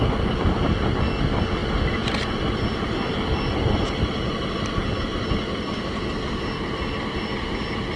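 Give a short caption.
Heavy diesel construction machinery running steadily, a mobile crane working a lift.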